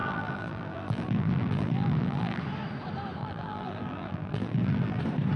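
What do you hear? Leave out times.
Football match sound at pitch level during open play.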